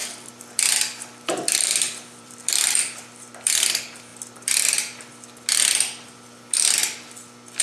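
Ratchet wrench running bolts down: a short rasping burst of ratchet clicks on each back-swing, nine of them, about one a second.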